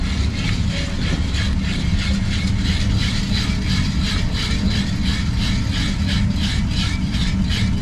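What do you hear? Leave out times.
Cou cou (coarse cornmeal and okra) being stirred hard in a pot.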